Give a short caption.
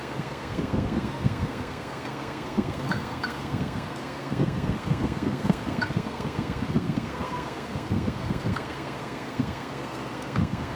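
Uneven low background noise of a machine shop with a CNC mill standing by.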